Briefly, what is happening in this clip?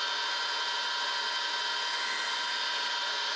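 Harrison M250 lathe running under power with a steady whine of several tones while boring out a steel part.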